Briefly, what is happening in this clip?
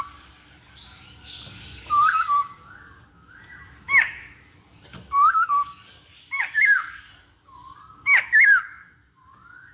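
Masked laughingthrush (poksay Hongkong) calling.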